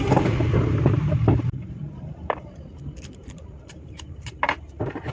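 Small hammer tapping on the stacked steel laminations of a rewound transformer core: a quick run of sharp metallic knocks that stops about one and a half seconds in. After that come a few separate small clicks as a screw is handled and fitted to the core.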